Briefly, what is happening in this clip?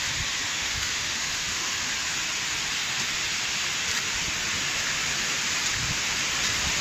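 Benlidere waterfall: a steady rush of falling, splashing water, with irregular low thumps underneath.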